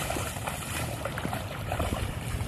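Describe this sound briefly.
Children's rain boots splashing and sloshing through a large, shallow street puddle: a continuous run of irregular small splashes from wading footsteps in water.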